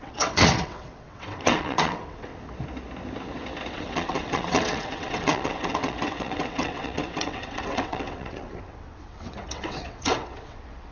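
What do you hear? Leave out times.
Three-frame hand-cranked honey extractor being turned to spin honey out of uncapped combs. Its gears whirr in two spells, with a few sharp knocks and clanks in between.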